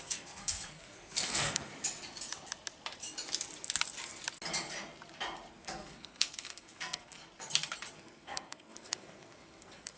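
Indian ringneck parakeet nibbling at a treat held in its foot, a run of small crunching clicks and crackles that thins out to a few ticks near the end.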